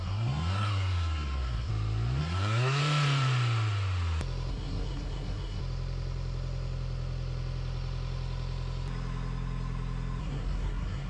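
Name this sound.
car engine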